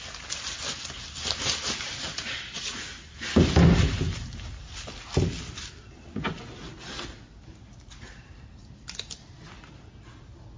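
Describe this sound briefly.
Crinkling and tearing as small pieces of butyl sealing tape are peeled from their backing paper and pressed over screw holes, in scattered small crackles.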